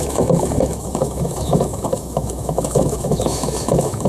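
Irregular light clicks and taps, several a second, from a screwdriver driving a long screw into the plastic body of a ride-on toy tractor.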